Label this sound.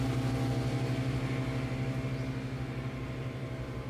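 engine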